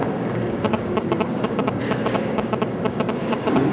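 Light, irregular clicking of typing on a MacBook laptop keyboard, a few keystrokes a second with brief pauses, faint over steady room hum.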